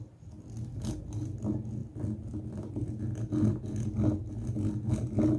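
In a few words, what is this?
comb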